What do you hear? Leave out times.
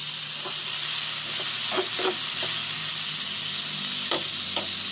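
Sliced bitter gourd sizzling steadily in a frying pan over a low gas flame.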